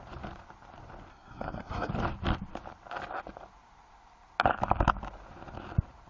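Muffled scraping and clicking heard underwater on a gravel and shell stream bed, with a louder cluster of sharp clicks about four and a half seconds in and a single click about a second later.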